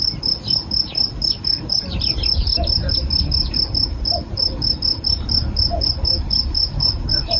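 A cricket chirping steadily, about five short high chirps a second, with a faint low rumble underneath.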